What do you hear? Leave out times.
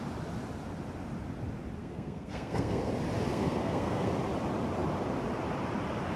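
Ocean surf.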